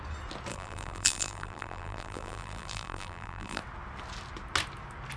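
Scattered clinks and knocks of metal tools and hardware being handled, the sharpest a ringing metallic clink about a second in, over a steady low rumble.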